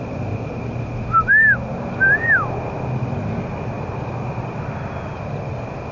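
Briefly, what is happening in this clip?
Outdoor evening ambience with a steady distant hum and a constant thin high whine.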